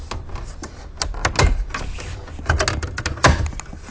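Plastic clips of a Chevy Trailblazer's dash bezel snapping and the trim creaking and rattling as it is pried loose with a plastic panel tool: a string of irregular sharp clicks and snaps, the loudest about three and a half seconds in.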